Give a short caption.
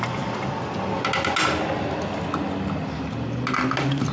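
Screwdriver driving small screws into a graphics card's metal backplate by hand: scattered clicks and light metal taps.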